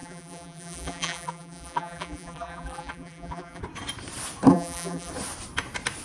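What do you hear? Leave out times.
Metal hand tools clinking and scraping as they are handled and set down.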